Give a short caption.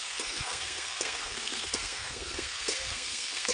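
Chunks of half-boiled raw jackfruit sizzling in hot mustard oil in a kadai.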